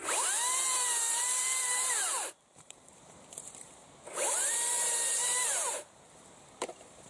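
Makita 36 V (twin 18 V) brushless battery chainsaw run in two bursts of about two seconds each as it cuts through fallen branches. Each burst rises quickly to a steady high whine, then winds down as the motor coasts to a stop. A small snap follows near the end.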